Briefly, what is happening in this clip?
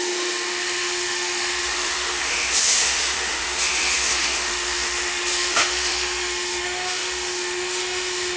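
Hoover Turbopower 2 upright vacuum cleaner running steadily with a constant whine, drawing air through its hose wand along the carpet.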